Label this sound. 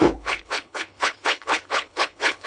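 popcorn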